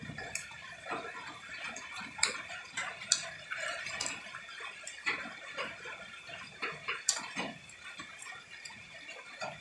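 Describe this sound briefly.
Close-up eating sounds of a person chewing and gnawing chicken held in the fingers: irregular wet mouth clicks and smacks, scattered and uneven, over a faint steady high hum.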